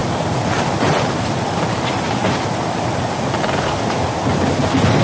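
A storm's wind and heavy rain making a steady rushing noise, which swells briefly about a second in and again near the end.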